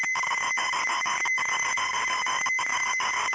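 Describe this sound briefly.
ZX Spectrum cassette loading sound.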